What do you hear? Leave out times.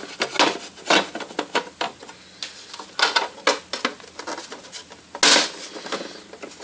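Hard plastic parts of a vintage Osul toy dishwasher being handled.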